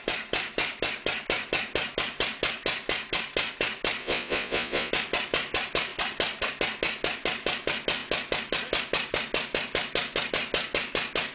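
Bamford OV vertical stationary engine running steadily while driving a Millars sludge pump: an even, unbroken beat of sharp strokes, about four to five a second.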